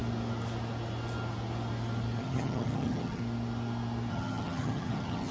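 Steady low mechanical hum with a fainter steady higher tone over it, like a motor running without change.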